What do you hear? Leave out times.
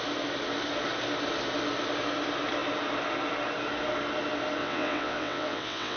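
Ridgid shop vac running steadily with a loud whooshing roar of suction, drawing sawdust up the hose into a cyclone dust separator.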